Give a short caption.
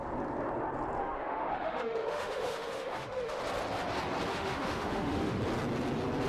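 F-15 fighter jet's twin turbofan engines on a display pass.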